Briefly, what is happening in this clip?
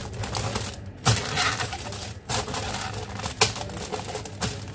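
Clear cellophane wrap crinkling and crackling as hands gather and smooth it around a tray, with irregular sharp crackles and a few louder snaps.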